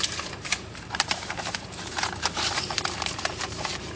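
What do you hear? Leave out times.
Crinkling of a food wrapper and chewing, in irregular crackly bursts, over the steady low hum of a car.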